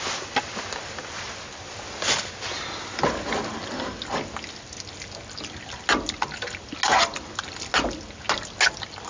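A utensil stirring wet food in a camping pot on a wood stove, with scrapes and several sharp clinks of the utensil against the pot, most of them in the second half.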